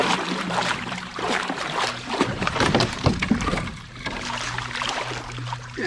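Water splashing and sloshing around a kayak in a shallow river, in irregular bursts that are busiest around the middle, over a steady low hum.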